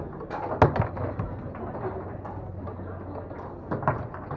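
Tornado foosball table in play: sharp clacks of the ball being struck by the foosmen and knocking against the rods and walls, with a pair of loud ones a little under a second in and another about four seconds in.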